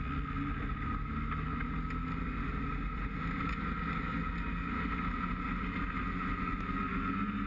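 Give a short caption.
Ski-Doo 850 E-TEC two-stroke twin snowmobile engine running under way on the trail.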